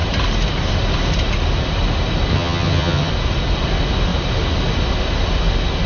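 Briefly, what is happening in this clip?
Steady flight-deck noise of a Boeing 737 MAX in flight.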